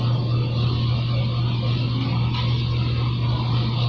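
A steady low hum under a constant background hiss, unchanging throughout.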